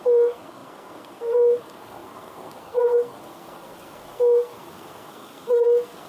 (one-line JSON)
{"date": "2022-07-10 18:10:00", "description": "Pakalnės, Lithuania, European fire-bellied toads in small pond. Drizzling rain.", "latitude": "55.43", "longitude": "25.47", "altitude": "159", "timezone": "Europe/Vilnius"}